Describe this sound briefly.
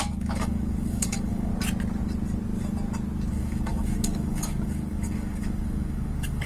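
Scattered light clicks and taps of small screws and plastic parts being handled while a shift box's cover is fitted back on, over a steady low drone.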